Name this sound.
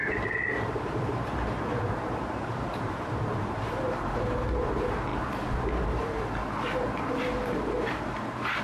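bird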